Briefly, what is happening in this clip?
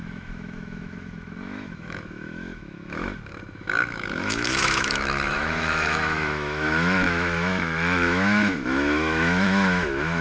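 Dirt bike engine revving up and down, its pitch rising and falling over and over as the throttle opens and closes, with two quieter stretches off the throttle.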